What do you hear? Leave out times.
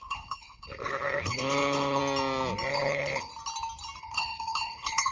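Flock of sheep bleating.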